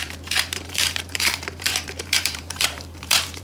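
Black pepper grinder being twisted by hand, crunching out pepper in a run of short, irregular crackles, a few a second.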